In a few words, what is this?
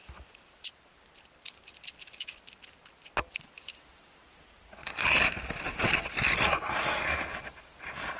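keepnet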